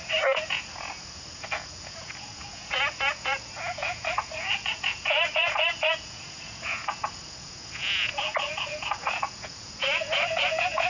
青蛙ㄚ 婆的家, Taomi Ln., Puli Township - Frogs chirping
Frogs chirping, Small ecological pool
Zoom H2n MS+XY